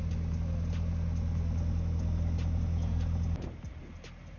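Nissan SR20VE four-cylinder engine in a VW Golf Mk1 idling steadily, then stopping abruptly about three and a half seconds in.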